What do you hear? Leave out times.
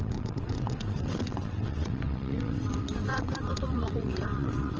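Steady low drone of a car's engine and tyres, heard from inside the cabin while it drives, with a few light clicks.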